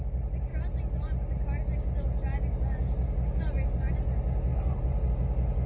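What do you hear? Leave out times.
Diesel-electric locomotive engine running loudly at close range as it moves its train forward.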